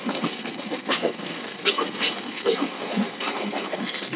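Moving passenger train heard from an open coach door: irregular clanking and rattling of the coach and wheels on the track over a steady rushing noise.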